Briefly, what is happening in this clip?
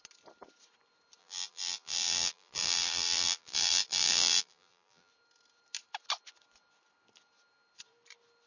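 Light metal clicks, taps and scrapes as a hex key and a small lever handle are worked into a hub on a Bridgeport Series 1 milling machine's head.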